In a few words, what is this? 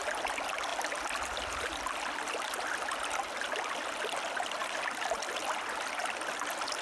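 stream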